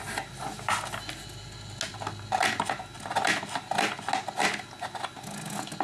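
Light clicks, taps and scratches of plastic model parts being handled and marked with a pencil: a few single clicks early, then several short clicks a second from about two and a half seconds in.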